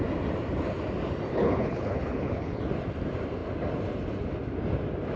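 Autorack freight cars rolling along the track, a steady rumble of steel wheels on rail, a little louder for a moment about one and a half seconds in.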